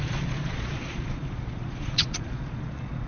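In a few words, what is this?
traffic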